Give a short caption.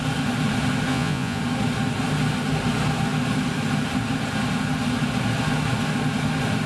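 Steady, loud running noise of the sleeper train heard at a door with its window open: a low hum whose tones hold an even pitch, over a rushing hiss.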